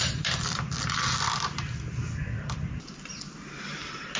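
Ratcheting torque wrench tightening a bolt up toward 72 newton meters: ratchet strokes and sharp clicks. A low background hum stops about three seconds in.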